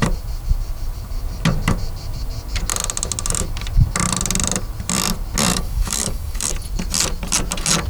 Sound effects > Vehicles
Ford 115 T350 - Radios knob
Van, France, Vehicle, 2025, SM57, Mono, T350, August, FR-AV2, Ford-Transit, Tascam, Single-mic-mono, 2003-model